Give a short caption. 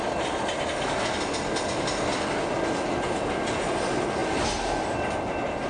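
Freight train's tank cars rolling steadily past close by, their wheels clacking as they cross the track diamonds, with a faint thin squeal from the wheels.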